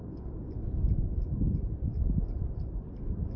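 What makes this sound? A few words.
fishing reel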